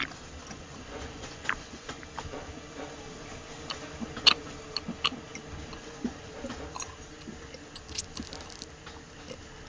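Wet biting and chewing sounds of a vampire feeding at a man's neck: irregular smacks, clicks and crunches over a faint steady hum.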